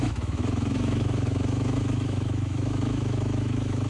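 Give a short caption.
Dual-sport motorcycle engine running under way on a rough dirt trail, its note rising and falling as the throttle is worked.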